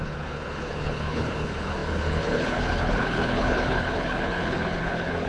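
Street traffic: a motor vehicle's engine running close by, with a steady low hum that grows a little louder about two and a half seconds in, then eases.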